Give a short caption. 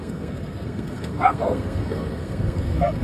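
Dogs barking.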